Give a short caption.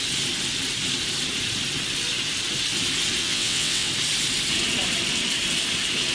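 Open gas flame burning under two aluminium dishes of trotters in broth: a steady hiss and sizzle over a low rumble.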